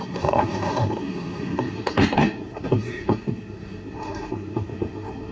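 Scattered clicks and knocks of hands working inside a plastic 100-litre fresh-water tank, the loudest pair about two seconds in, over a steady hum from the van's idling engine and air conditioning.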